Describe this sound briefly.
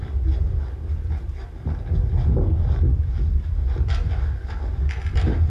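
Steady low wind rumble on the microphone of a hand-carried camera, with scattered footsteps and handling knocks from walking across the field.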